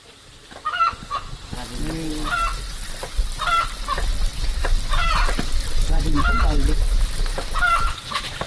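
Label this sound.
poultry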